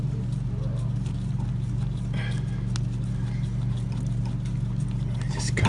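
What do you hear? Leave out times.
Small metal taps and clicks from a tool and parts being handled at an oil burner's fuel pump.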